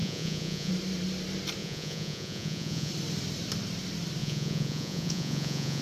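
A steady low motor hum under a constant hiss, its pitch sagging slightly about four seconds in, with a few faint ticks.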